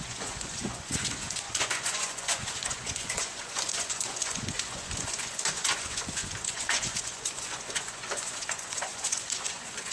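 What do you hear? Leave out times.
Rain falling steadily at the tail end of a hailstorm, an even hiss with many sharp, irregular ticks of drops, and perhaps the last hailstones, striking hard surfaces.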